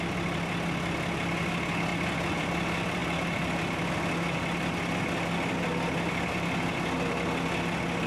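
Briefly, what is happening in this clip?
Fire truck's diesel engine idling steadily.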